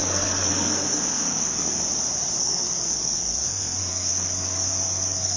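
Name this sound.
insects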